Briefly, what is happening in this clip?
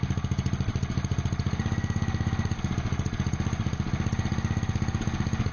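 Honda GCV190 single-cylinder engine on a Ryobi gas pressure washer, cold-started on choke.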